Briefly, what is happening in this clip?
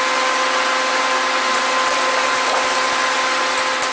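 Steady hum and rushing air of an electric fan motor running in a kitchen.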